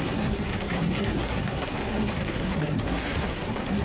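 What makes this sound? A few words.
ambient noise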